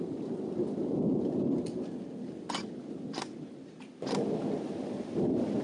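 Thunder rumbling, swelling and fading, over falling rain, with a few sharp clicks and an abrupt jump in the sound about two-thirds of the way through.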